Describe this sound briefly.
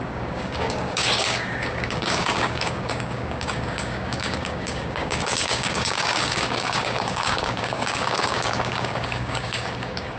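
A Shetland sheepdog chewing a crunchy snack.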